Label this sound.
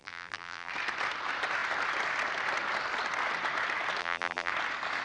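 applause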